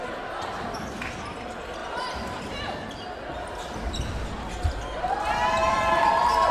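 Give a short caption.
Players' voices and shouts echoing in a large sports hall, with scattered thuds on the wooden floor.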